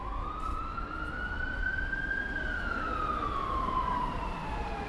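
Emergency vehicle siren wailing in a slow rise and fall: the pitch climbs for about two and a half seconds, falls for about the same time, and starts to climb again near the end.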